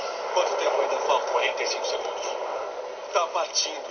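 Film soundtrack played from a computer's speakers and picked up by a phone: faint, muffled voices over a steady hiss.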